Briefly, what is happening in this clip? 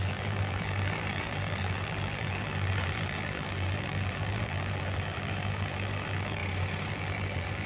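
Heavy diesel engine idling steadily, an even low hum that barely changes.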